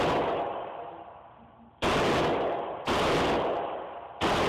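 Bersa Thunder .380 ACP semi-automatic pistol firing four single shots, spaced unevenly: one right at the start, then about two, three and four and a half seconds in. Each shot is followed by a long echo from the indoor range.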